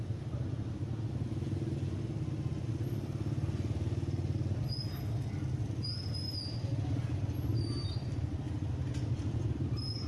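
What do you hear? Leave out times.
Steady low rumble of outdoor street noise, with engine or traffic sound and no speech.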